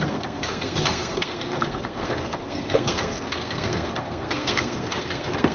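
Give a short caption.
Food production-line machinery running: a steady mechanical din with frequent, irregular sharp clicks and clattering knocks from the conveyors and their fittings.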